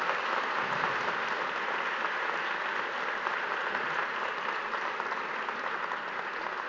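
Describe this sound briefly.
Audience applauding.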